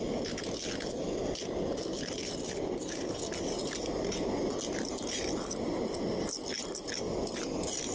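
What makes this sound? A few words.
test cylinder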